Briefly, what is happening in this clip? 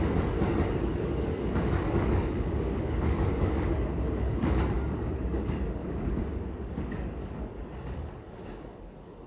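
Stainless-steel New York City subway train pulling out of the station.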